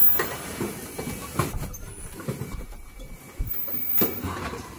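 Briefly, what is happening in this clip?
Automatic N95 cup mask machine running: a steady clatter of clicks and knocks from its mechanisms.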